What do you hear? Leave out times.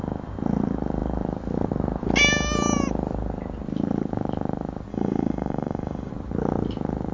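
A cat purring steadily.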